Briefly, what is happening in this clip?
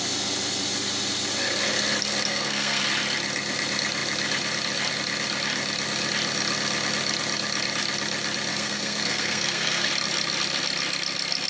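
Milling machine spindle running steadily while an end mill cuts an aluminium bar held in a vise.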